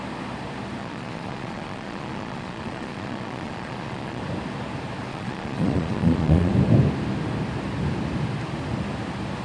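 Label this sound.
thunderstorm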